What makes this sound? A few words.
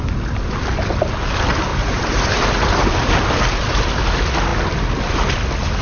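wind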